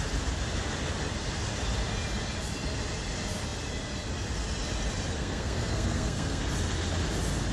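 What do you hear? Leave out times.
Freight train of autorack cars rolling past close by: a steady, loud rumble and rattle of wheels on rail, with a faint high wheel squeal running through it.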